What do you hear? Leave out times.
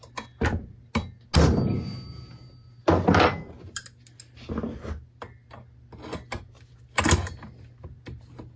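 Hammer tapping a pin punch against the ears of a string trimmer's clutch to break the tight clutch loose on its shaft.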